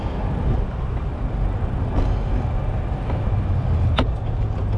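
Low, steady rumble of city street noise heard from a moving bicycle, with two short sharp clicks about two and four seconds in.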